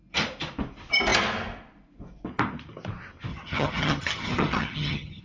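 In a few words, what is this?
handling noise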